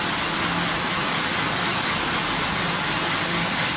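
Heavy-duty CNC flanging (metal spinning) machine running, a steady mechanical noise with a low hum under it.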